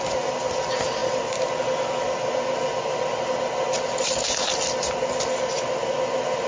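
Steady background hum, with a brief rustle and crackle of a paper leaflet being handled about four seconds in.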